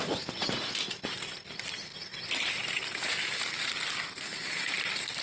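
Leaves and grass rustling and crackling as someone pushes through brush, with scattered sharp snaps and ticks.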